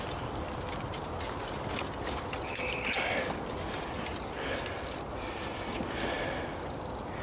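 Footsteps through wet boggy ground, with tussock grass rustling and brushing past, and a few sharp clicks and snaps along the way.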